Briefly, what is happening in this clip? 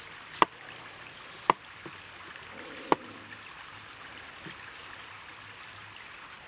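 Cleaver blade chopping galangal root on a round wooden chopping block: a few scattered sharp knocks.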